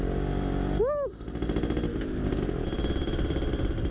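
Yamaha F1ZR's 110 cc single-cylinder two-stroke engine running while the motorcycle is ridden slowly, its pitch rising a little near the middle; the rider says the piston has lost compression again from too little two-stroke oil. About a second in, a short high pitched sound rises and falls.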